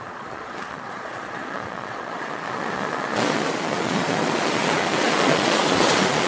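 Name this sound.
rushing noise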